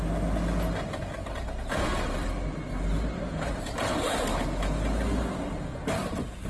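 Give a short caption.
Automated side-loader garbage truck's diesel engine running as it drives up the street and pulls in beside the carts, with several short, sharp air-brake hisses as it slows and stops.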